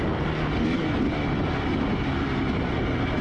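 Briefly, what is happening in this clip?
Two-stroke engine of a 2018 Husqvarna TX300 enduro dirt bike under riding load, its pitch repeatedly climbing as it accelerates and dropping with each shift or throttle-off, over steady wind and trail noise.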